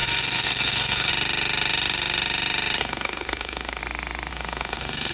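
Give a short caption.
GRS GraverMax pneumatic handpiece hammering rapidly and steadily, folding the metal walls of a channel (partial bezel) setting down over a diamond center stone.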